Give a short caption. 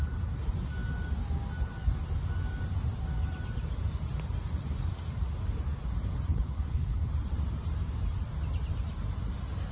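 Insects chirring steadily in a high, even drone over a constant low rumble.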